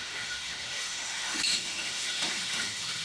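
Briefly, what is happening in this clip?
Leftover frying oil poured into a hot frying pan and sizzling with a steady hiss.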